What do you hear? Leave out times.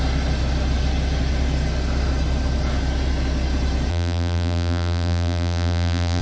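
Fire truck's engine running steadily, a constant low hum with no change in speed, as it powers the aerial ladder platform.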